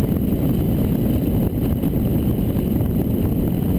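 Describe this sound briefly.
Steady rushing rumble of wind over a keel-mounted camera on a hang glider flying under aerotow, unbroken throughout.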